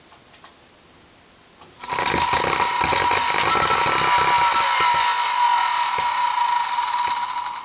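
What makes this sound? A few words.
electric motor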